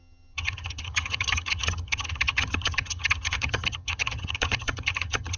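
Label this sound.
keyboard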